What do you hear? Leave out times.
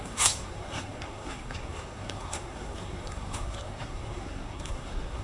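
Chewing and biting into a crunchy kerupuk cracker while eating by hand: scattered small mouth clicks.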